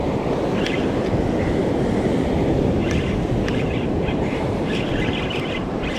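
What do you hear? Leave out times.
Wind buffeting the microphone over breaking surf, with light irregular ticking from a spinning reel as its handle is cranked.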